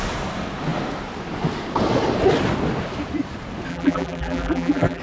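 Small sea waves washing up onto a sandy beach below, with wind buffeting the microphone; the wash swells a little past one and a half seconds in.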